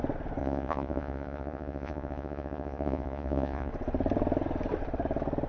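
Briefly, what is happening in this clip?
Honda SL230's single-cylinder four-stroke engine, fitted with an aftermarket muffler, running under way at low-to-moderate revs with fast, even firing pulses.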